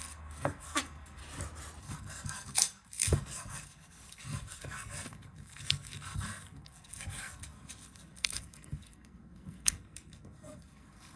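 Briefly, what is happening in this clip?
Kitchen knife cutting food on a wooden board.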